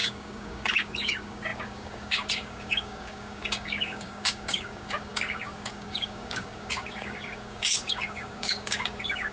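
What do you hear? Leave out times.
Budgerigars chirping and chattering in many quick, irregular short calls, a few of them louder.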